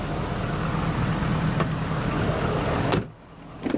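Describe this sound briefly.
A 6.7-litre Power Stroke V8 turbo-diesel idling steadily.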